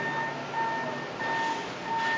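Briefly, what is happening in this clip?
Wheel loader's diesel engine revving hard under load as the bucket is raised to tip aggregate into a batching hopper.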